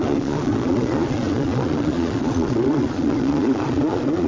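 Two-stroke 1200 cc Yamaha engine of a stand-up freestyle jet ski running hard, its note rising and falling with the throttle as the ski carves tight turns through the water.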